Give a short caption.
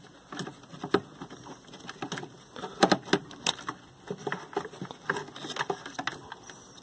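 Wiring and a flat ribbon cable being pushed and tucked into place against the circuit boards inside a Sony Trinitron KV-1942R chassis: irregular light clicks, taps and rustles.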